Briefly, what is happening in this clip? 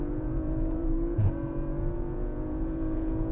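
Audi RS4 B9's 2.9-litre twin-turbo V6, tuned to Stage 2 with catalysts removed by downpipes, accelerating hard under a full-throttle kickdown, heard from inside the cabin.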